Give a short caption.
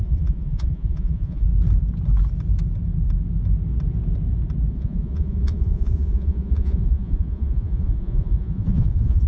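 Car driving on slushy winter roads, heard from inside the cabin: a steady low rumble of engine and tyre noise that swells somewhat as it goes on.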